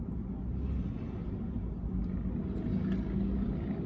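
Low, steady vehicle rumble with a faint hum, heard from inside a car cabin.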